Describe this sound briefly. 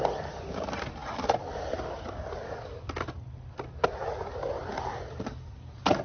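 Skateboard wheels rolling across a concrete bowl, with several sharp clacks of the board and trucks striking the concrete and coping.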